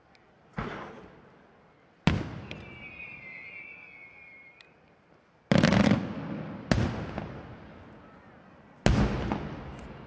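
Aerial firework shells bursting: five loud booms spaced unevenly, each followed by a long rolling echo that dies away.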